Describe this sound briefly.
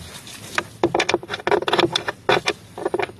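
Work on the blower motor housing under the dashboard: irregular runs of sharp clicks, knocks and rattles of plastic and metal as screws and clips are worked by hand.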